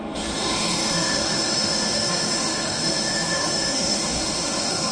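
Small electric motor of a hydraulic RC construction model running steadily: a whirring hiss with a thin, constant high whine, starting abruptly just after the start.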